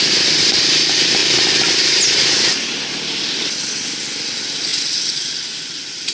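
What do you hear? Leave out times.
Steady outdoor hiss of field ambience with no distinct events.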